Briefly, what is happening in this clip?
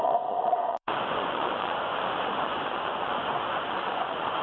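Recycling sorting line's conveyors and machinery running steadily with mixed recyclables moving along the belts: first a steady hum.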